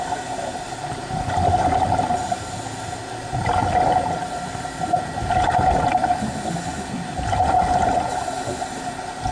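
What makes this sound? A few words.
diver breathing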